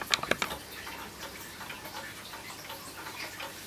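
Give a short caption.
Mechanical grandfather clock ticking.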